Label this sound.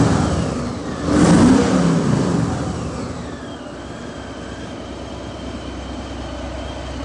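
motorcycle engine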